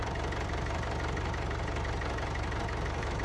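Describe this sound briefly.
Tractor engine idling steadily.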